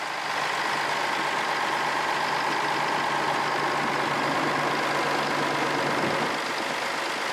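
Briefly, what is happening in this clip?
1977 Mack R Model semi truck's diesel engine idling steadily, heard at its engine bay by the fan and belt drive.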